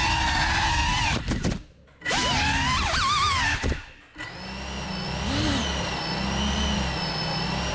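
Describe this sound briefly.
GEPRC CineLog35 cinewhoop FPV drone's motors and ducted propellers whining in flight, the pitch wavering with throttle.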